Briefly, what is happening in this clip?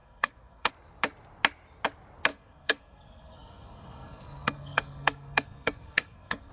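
Wood being chopped: a few scattered sharp strikes.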